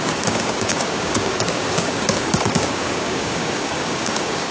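Typing on a computer keyboard: faint key clicks in quick, uneven runs, with a pause of about a second near the end.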